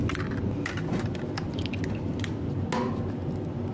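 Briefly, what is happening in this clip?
Kitchen handling sounds over a steady background hum.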